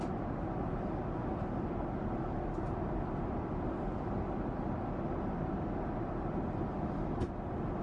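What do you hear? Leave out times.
Steady cabin noise of an Airbus A350 airliner in flight: an even, unbroken rush of engine and airflow noise at a constant level, with a few faint clicks.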